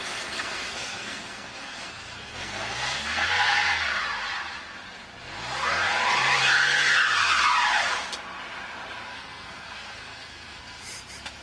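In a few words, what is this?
car engine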